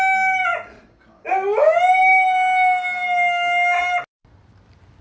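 Husky-type dog howling: one long howl trails off under a second in, then a second howl swoops up in pitch and holds a steady note for nearly three seconds before stopping.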